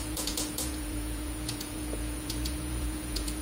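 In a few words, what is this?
push button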